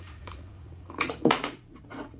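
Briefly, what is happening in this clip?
Plastic clicks, knocks and scraping as a Redmi Band fitness tracker's capsule is handled and pushed into a power bank's USB port.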